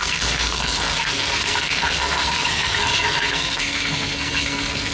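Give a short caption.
Chicken drumsticks deep-frying in hot oil in a steel pan, a steady sizzle with fine crackling throughout and a few light clicks.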